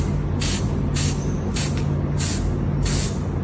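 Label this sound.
spray can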